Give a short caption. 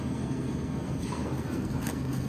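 Supermarket background.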